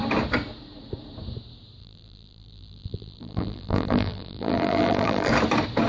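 HP OfficeJet Pro 8715 inkjet printer running a level-3 printhead recovery cycle. Its mechanism runs with clicks and knocks, goes quiet for about three seconds starting half a second in, then starts up again.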